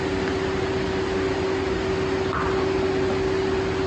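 Electric barn fans running with a steady hum at one pitch, and a single short knock about two and a half seconds in.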